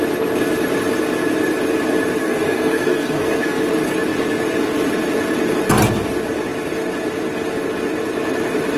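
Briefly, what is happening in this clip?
Metal lathe running, its tool turning down a spinning phosphor bronze (B101) bar.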